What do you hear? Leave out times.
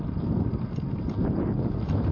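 Wind buffeting the microphone of a handlebar-mounted GoPro Hero 2 on a moving bicycle, mixed with a steady low rumble and irregular rattling from road vibration over the asphalt.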